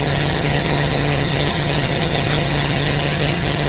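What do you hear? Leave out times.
Steady mechanical hum with a constant hiss, unchanging throughout.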